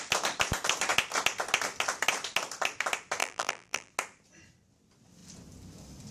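A small audience clapping, a handful of people applauding together; the clapping thins out and stops about four seconds in.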